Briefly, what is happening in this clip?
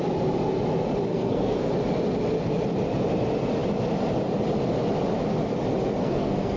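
Electric commuter train pulling out of an underground station. Its inverter and traction-motor whine rises in pitch as it gathers speed, and the rumble of wheels on rail builds as the cars pass.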